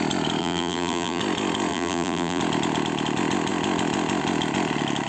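Partner two-stroke chainsaw idling steadily on its own, with the throttle untouched. The saw is running after a fuel-leak repair.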